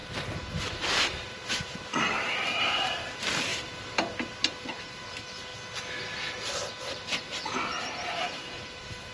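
A man grunting and straining as he works an adjustable wrench on the fill plug of a Kubota tractor's front axle, with two sharp metallic clicks of the wrench about halfway through.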